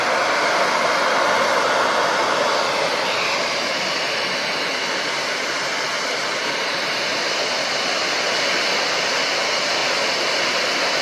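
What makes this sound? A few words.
hot-air blower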